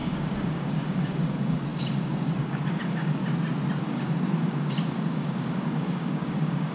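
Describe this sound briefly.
Outdoor dusk ambience of birds and insects.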